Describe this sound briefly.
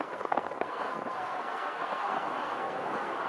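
Bicycle tyres rolling over a gravel track, a steady rushing noise full of small crackles and ticks from grit under the wheels, with a faint steady whine underneath.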